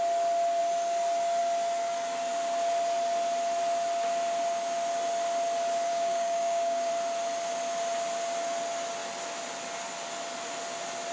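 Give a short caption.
Vacuum cleaner running steadily, its floor-brush nozzle being drawn over a cat's fur; a constant whine sits over the airflow hiss.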